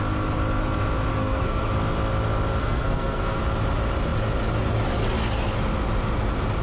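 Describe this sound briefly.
Motorcycle engine running steadily while riding, under a constant low rumble of wind and road noise.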